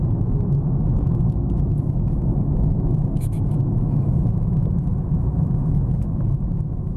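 Steady low rumble inside the cabin of a Maserati Quattroporte GTS on the move: engine and road noise.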